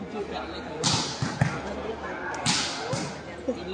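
A volleyball being struck by hand during a rally: two sharp slaps on the ball about a second and a half apart, over the voices of a crowd.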